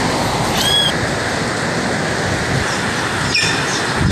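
A woodpecker calling: one short call about a second in and a sharper call near the end, over steady wind noise. A low thump follows the second call.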